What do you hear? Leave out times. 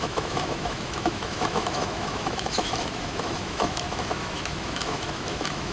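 Irregular sharp clicks and taps, a few much louder than the rest, of hermit crab shells and legs knocking against each other and scrabbling on gravel as two crabs grapple in a shell fight.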